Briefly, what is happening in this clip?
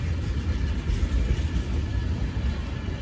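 Freight wagons of a mixed goods train rolling past close by: a steady low rumble of steel wheels on the rails, with a few faint clicks.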